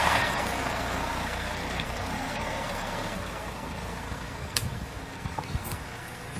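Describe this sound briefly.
Renault Master van driving slowly along a dirt track.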